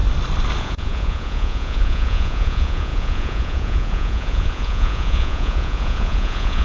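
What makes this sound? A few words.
wind and waves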